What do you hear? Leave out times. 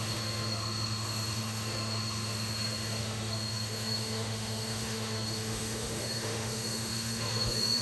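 Vacuum cleaner running steadily, its hose end sucking sequins, confetti and bottle caps off a carpet.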